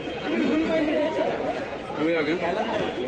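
Several people talking at once: background chatter of voices, with one voice louder about two seconds in.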